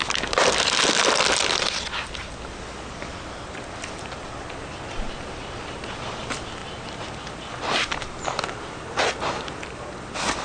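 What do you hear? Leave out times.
Deer close around a low-mounted camera, nosing at it: scattered short clicks, taps and rustles.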